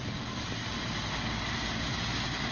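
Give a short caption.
Heavy diesel trucks passing one after another on a wet highway, their engines running and their tyres hissing through water on the road. The sound swells and fades as each goes by.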